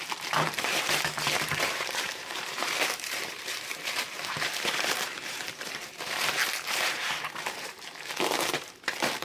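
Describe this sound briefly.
Plastic bubble-wrap packaging crinkling as it is slit open with a utility knife and unwrapped by hand: a continuous rustle with irregular louder crackles.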